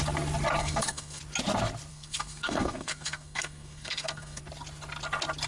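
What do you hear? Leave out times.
Irregular metal clinks, taps and rattles from hand tools and parts as a belt-driven air compressor is taken apart, with a low steady hum underneath.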